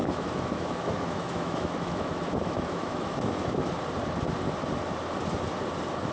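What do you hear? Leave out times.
38-inch, 750-watt chicken-house box exhaust fan running: a steady rush of air with motor hum and a thin steady whine.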